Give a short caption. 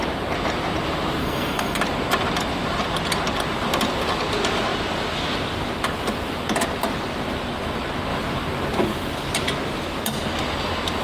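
Light metallic clicks and taps, scattered irregularly, as stainless-steel tri-clamp fittings and parts of a piston filler are handled and clamped up by hand, over a steady background hiss.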